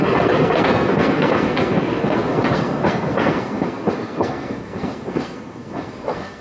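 Wheels of a departing train's passenger coaches clicking over rail joints, the clicks in uneven clusters over a steady rumble. It all fades steadily as the last coach passes and the train moves away.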